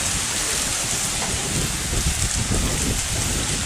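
Wind blowing on the microphone, with a low, uneven rumble of buffeting under a steady hiss.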